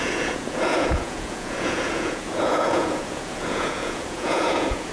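A person breathing hard, with a soft breath about every second and a half to two seconds.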